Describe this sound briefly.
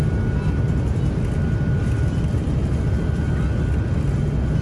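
Airbus A350-900 cabin noise during the takeoff roll: the Rolls-Royce Trent XWB engines at high thrust give a loud, steady deep rumble. A faint high tone comes and goes above it.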